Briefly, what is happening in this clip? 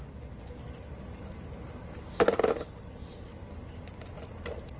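Pebbles and gravel clattering as they are picked up by hand.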